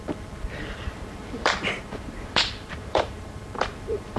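Four sharp smacks of staged punches landing on a person lying on the ground, spaced a little under a second apart and starting about one and a half seconds in.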